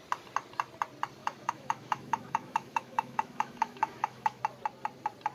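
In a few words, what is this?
clicking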